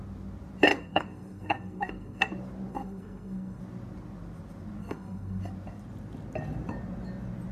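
Glazed ceramic lidded dish clinking: a quick run of five sharp, ringing clinks a little over half a second in, then a few softer clinks later as the lid is handled and lifted off.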